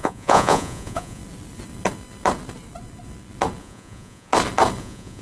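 Pen tip tapping on the glass of an interactive touchscreen board while writing: a scattering of faint, separate clicks at uneven intervals.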